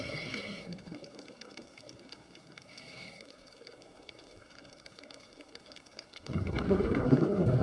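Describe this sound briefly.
Scuba regulator exhaust bubbles from a diver's exhalations, heard underwater.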